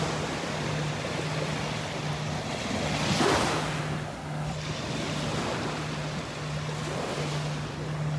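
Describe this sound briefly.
Surf washing up on a sandy beach, with wind on the microphone.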